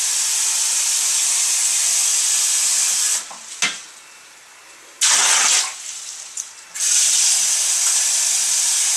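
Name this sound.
water tap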